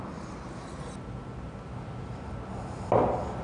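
A chef's knife slicing through a grilled hot link on a wooden cutting board, with one sharp knock of the blade on the board about two and a half seconds in.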